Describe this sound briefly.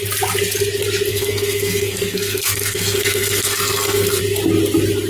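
Paint and water being stirred with a stick in a bucket.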